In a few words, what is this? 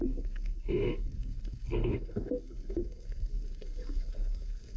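water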